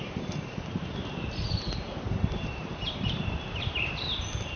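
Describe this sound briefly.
Small birds chirping and twittering in short repeated calls, over the faint crackle and rustle of a small twig-and-tinder campfire catching.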